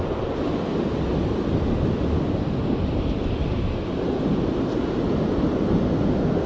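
Surf breaking and washing up the beach in a steady wash, with wind rumbling on the microphone.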